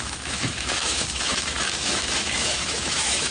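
White plastic mailer envelope crinkling and rustling as it is handled and opened and its contents are pulled out, loudest shortly before the end.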